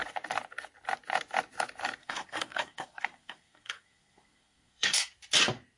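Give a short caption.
Fast runs of clicking from a hand driver turning the nut on an MS660 clone chainsaw's air-filter holder.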